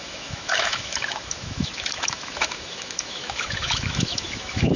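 Hands digging through wet mud and shallow water for freshwater clams: scattered small clicks and drips, then louder squelching and sloshing near the end.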